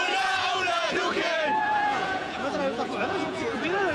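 Large crowd of demonstrators shouting slogans together, many voices at once, loud and unbroken.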